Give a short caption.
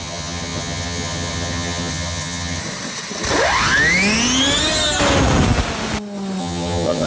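60,000 PSI waterjet stream hissing as it strikes the teeth of a quarter-inch steel saw-blade spinner.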